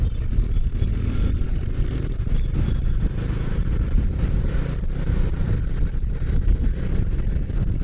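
Bajaj Dominar motorcycle under way in traffic: a loud, steady low rumble of wind and engine on the handlebar-mounted microphone.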